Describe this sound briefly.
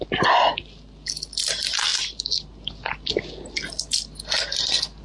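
Shell of a large red shrimp crackling and snapping as it is peeled apart by hand close to a clip-on microphone.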